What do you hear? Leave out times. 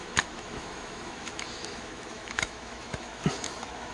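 Plastic joints and limbs of a Lightning Collection Eye Guy action figure clicking and rubbing as it is handled and posed: scattered sharp clicks.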